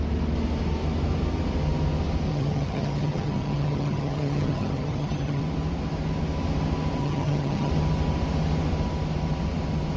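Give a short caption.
Scania L94UB single-deck bus heard from inside the saloon while under way: a steady engine and drivetrain drone with road rumble.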